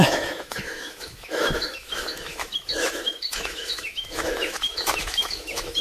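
Footsteps of a hiker walking downhill on a trail, a scuffing step roughly every half to three-quarters of a second, with short high chirps or tinkles repeating over them.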